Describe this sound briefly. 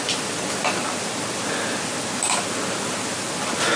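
A few faint, scattered clicks of a smartphone's side buttons being pressed as the phone is handled.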